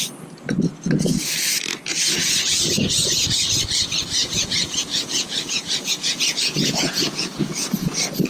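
Carbon match-fishing pole being shipped out, its length sliding with a rapid, even rasping rattle of about seven strokes a second.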